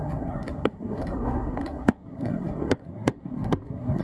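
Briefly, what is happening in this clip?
Fireworks display.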